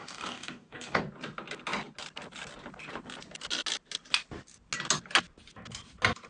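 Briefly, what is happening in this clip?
Socket ratchet clicking in short, irregular runs, with metal tools clinking, as a rail-guard bolt on a snowmobile's rear suspension rail is tightened down.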